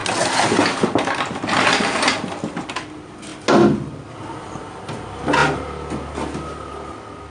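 Handling noise of a CRT TV being put back together: rustling and clattering of the circuit board and plastic back cover, with a sharp knock about three and a half seconds in and a smaller one about two seconds later.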